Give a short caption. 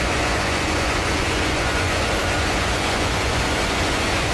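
Loud, steady din of a ship's engine-room machinery running, diesel engines among it. It is a dense, even noise with a strong low end and a few faint steady tones over it.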